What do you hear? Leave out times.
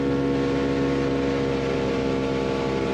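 Boat outboard motor running at a steady speed over a constant hiss.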